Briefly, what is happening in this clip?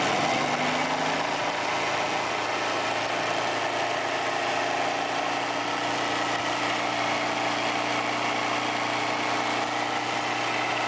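Forklift DC traction motor coupled to a truck transmission, running on a bench test.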